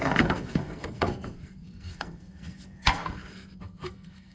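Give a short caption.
Scattered thunks, clicks and knocks of tools and metal parts being handled while body bolts and their holes are checked, over a steady low hum.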